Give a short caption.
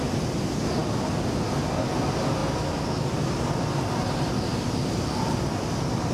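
Escalator running during a long ride down: a steady rumbling hiss with a faint high whine, without let-up.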